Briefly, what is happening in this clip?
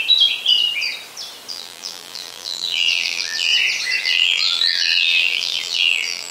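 Several songbirds singing at once, a dense run of overlapping chirps and trills.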